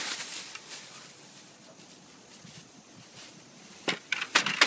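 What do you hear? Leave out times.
Pigeons' wings flapping: a brief rush of wingbeats.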